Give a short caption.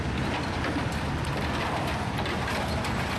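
Heavy diesel engines running steadily under highway traffic noise.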